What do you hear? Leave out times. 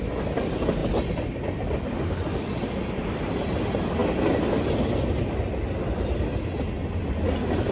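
Freight cars of a passing train (boxcars and a covered hopper) rolling by close up: a steady rumble of steel wheels on the rails with scattered clacks as the wheels cross rail joints.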